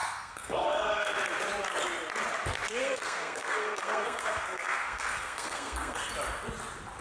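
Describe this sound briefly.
Table tennis ball clicking off bats and the table in rallies, short sharp ticks in irregular runs, echoing in a sports hall.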